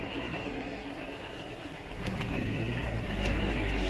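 Off-road vehicle's engine running under load in mud, growing louder about halfway through.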